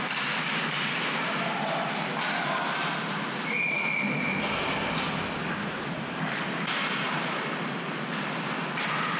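Game-side ambience: a steady wash of noise from the venue and crowd, several sharp knocks, and one steady high whistle blast lasting about a second near the middle.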